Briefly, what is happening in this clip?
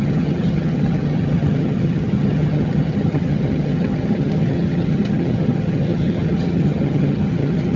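Airliner engine and cabin noise heard from inside the cabin while the plane moves on the ground: a steady, deep rumble that holds level without building up.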